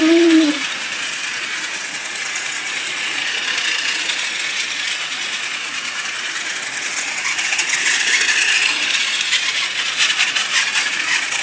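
Battery-powered toy train running on its track: a steady small-motor whirr with light clicking and rattling from the wheels, busier in the second half. A short voice sounds at the very start.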